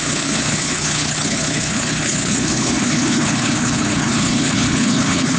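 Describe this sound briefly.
Woodland Mills HM122 portable band sawmill running, its small gas engine and band blade going steadily.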